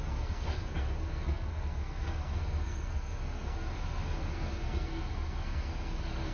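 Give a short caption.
Diesel railcar running slowly along the line, its engine giving a steady low rumble heard from the cab.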